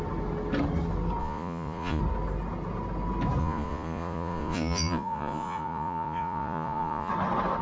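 A tractor engine running steady with a high whine, under four sharp knocks. The last knock, about four and a half seconds in, is the loudest, with a metallic ring.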